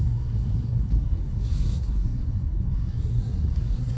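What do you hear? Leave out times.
Tamiya Dual Rider RC trike's small electric motor whining, the pitch rising and falling again and again as it speeds up and slows, with scattered sharp clicks. A loud steady low rumble lies under it all.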